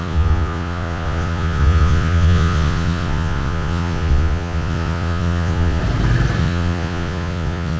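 Street ambience: a motor vehicle's engine running steadily, with faint voices of people around.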